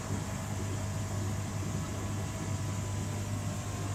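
Koi pond filtration equipment running: a steady low electric hum from the pumps, with an even hiss over it, while the upflow filter goes through its timed rinse cycle.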